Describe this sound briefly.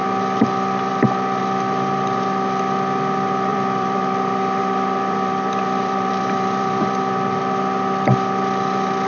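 Steady electrical hum made of several level tones.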